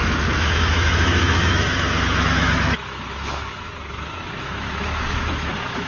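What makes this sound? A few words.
4WD engine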